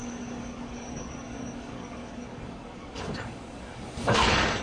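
Railway train rolling slowly past on the adjacent track with a steady hum. About three seconds in there is a short burst of noise, then a louder half-second rush of noise.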